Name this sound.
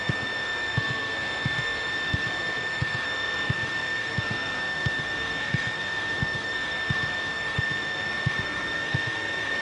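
intercom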